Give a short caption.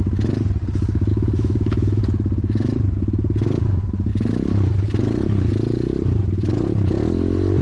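Off-road motorcycle engine running continuously and revving up and down repeatedly as it rides.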